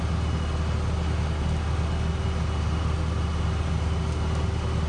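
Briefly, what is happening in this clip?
Case 580 backhoe's diesel engine running steadily under load while plowing deep snow, heard from inside the cab as a constant low drone.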